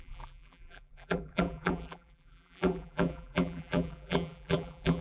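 Claw hammer driving a nail through a steel joist hanger into a wooden floor joist: three light taps to start it, a short pause, then a steady run of about nine blows, roughly three a second, each with a brief metallic ring.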